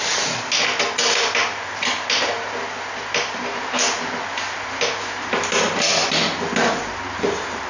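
Clanks and knocks of the belly pan being fitted back onto the underside of a Simplicity 924 snowblower: about a dozen sharp knocks at irregular intervals, with a quick cluster about five and a half to six and a half seconds in.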